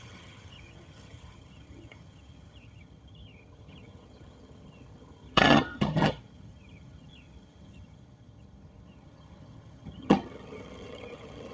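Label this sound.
pot lid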